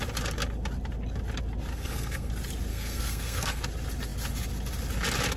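Steady low hum and hiss inside a car, with soft chewing clicks and a brief rustle about five seconds in.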